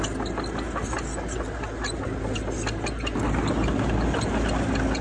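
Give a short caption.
Bulldozer's diesel engine running steadily.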